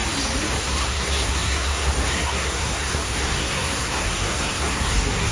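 Steady rushing noise with a constant low rumble underneath.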